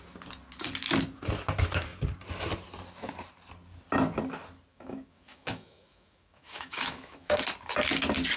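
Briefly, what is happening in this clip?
Foil wrappers of Kinder Cards biscuit packets crinkling as they are handled. The crinkling comes in irregular bursts with short pauses.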